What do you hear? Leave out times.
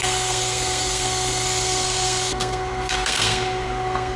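TIG welder humming steadily.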